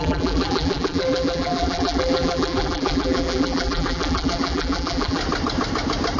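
Boat engine running steadily, a fast, even putter of firing pulses at a constant speed.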